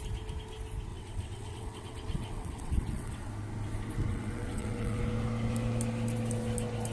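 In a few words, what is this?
vehicle engine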